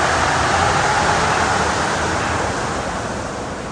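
Elevated transit train pulling out of the station past the platform screen doors: a rushing hiss that is loudest at first and then fades as the train moves away.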